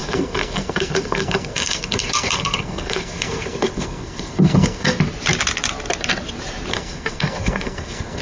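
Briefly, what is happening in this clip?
Hard plastic clicking and knocking as a 3.5-inch hard drive is worked loose from its black plastic mounting frame by hand. The clicks and taps are irregular and light.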